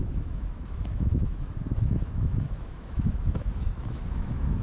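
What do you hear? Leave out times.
Wind rumbling on the microphone with footsteps on a paved bridge deck.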